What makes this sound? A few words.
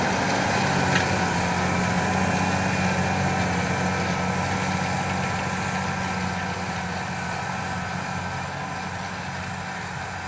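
tractor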